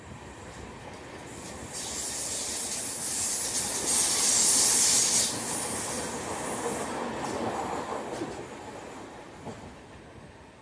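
Passenger train's steel wheels running on the rails, heard from an open coach doorway as the train passes through a tunnel. The rumble swells about two seconds in with a loud high hiss for a few seconds, stays loud, then eases off near the end as the train comes out into the open.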